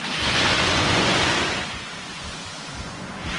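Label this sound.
sea waves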